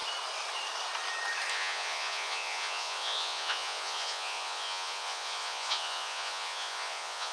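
Wild forest birds calling: scattered short, high whistled notes over a steady hiss, with a couple of sharp ticks.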